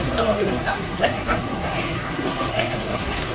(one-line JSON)
{"title": "LegoLand, Denmark, at Lego shop", "date": "2022-04-03 16:00:00", "description": "atanding at the entrance to Lego shop in Legoland. Sennheiser Ambeo smart headset.", "latitude": "55.73", "longitude": "9.13", "altitude": "65", "timezone": "Europe/Copenhagen"}